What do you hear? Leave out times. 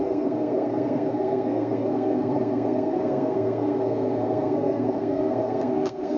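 Heater running with a steady hum of several even tones.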